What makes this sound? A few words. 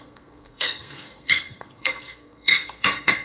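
spoon and bowl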